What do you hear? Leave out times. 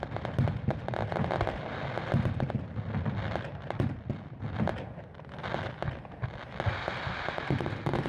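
Fireworks display: a rapid run of aerial shell bursts.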